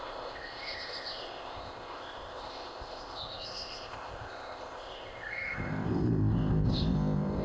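Outdoor city ambience: small birds chirping on and off over a steady background hiss, with a low traffic rumble swelling in about six seconds in.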